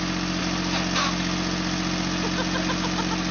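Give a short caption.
Iseki 2140 compact tractor's engine idling steadily, just after it has been started.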